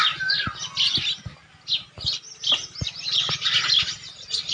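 Small birds chirping and twittering in quick, short, repeated calls, with a brief warbling call about half a second in.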